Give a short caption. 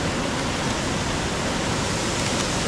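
Steady loud rush of a nearby river flowing over rocks.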